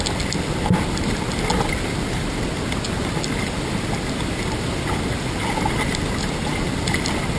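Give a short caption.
Hobie Cat catamaran under sail through choppy water.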